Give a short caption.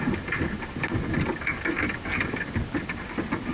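Dense, irregular clicking and tapping of crabs' legs and shells against the wire mesh and bait box of a crab trap, heard underwater through a camera's waterproof housing.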